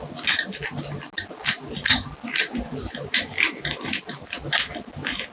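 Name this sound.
tripod head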